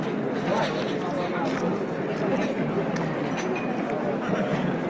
Malmö, Sweden - Malmö restaurants
Making a short walk on one of the main square of Malmö, sound of the restaurants, during a very shiny day off.